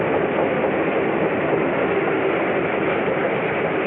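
A train running past a station platform, a steady, unbroken rolling noise of its cars and wheels.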